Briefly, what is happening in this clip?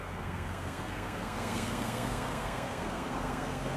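Diesel locomotives idling.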